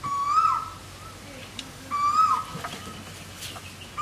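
A forest bird repeating the same short whistled call about every two seconds, three times, each a steady note that ends with a quick upward flick and drop. A few light clicks in between, from sticks or the blade being handled.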